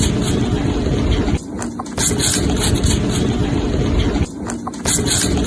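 Chipmunk nibbling and chewing a cluster of berries close to the microphone: quick, soft clicky crackles over a low rustle, breaking off briefly twice.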